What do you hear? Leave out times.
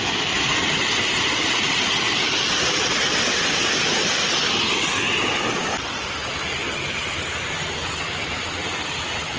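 Fountain jets splashing down into a pond, making a steady rushing hiss of falling water.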